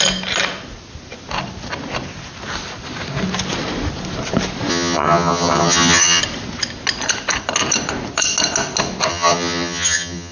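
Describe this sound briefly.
Steel wrench clinking and scraping against threaded steel hydraulic hose fittings as they are tightened, in short irregular clusters of sharp metallic clinks with pauses between.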